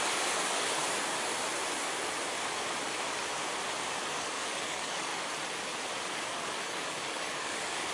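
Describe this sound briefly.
Ocean surf breaking.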